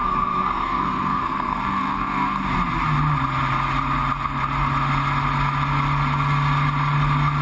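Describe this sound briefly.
Sports racer's engine running at a fairly steady speed, heard onboard over wind and road noise.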